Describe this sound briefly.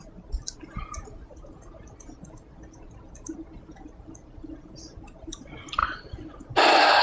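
Scattered faint clicks of laptop keys being pressed to step presentation slides back and forth, the slide advance not working right.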